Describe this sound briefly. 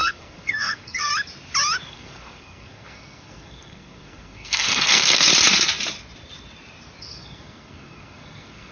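A mouse caught in a wire-mesh cage trap squeaking: about six short, high squeaks with a bending pitch, mostly in a quick run.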